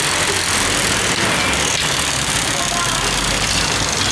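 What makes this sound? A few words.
outdoor ambience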